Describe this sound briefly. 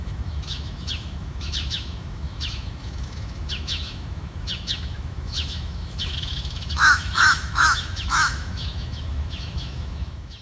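Crow cawing.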